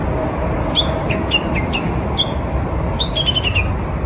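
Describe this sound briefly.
Japanese bush warbler (uguisu) calling.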